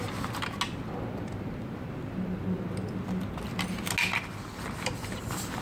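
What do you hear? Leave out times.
Scattered small clicks and taps of a plastic head-unit frame, circuit board and needle-nose pliers being handled during reassembly.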